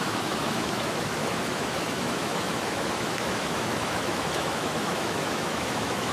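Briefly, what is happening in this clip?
Steady rushing of a mountain stream, with a few faint sharp clicks now and then.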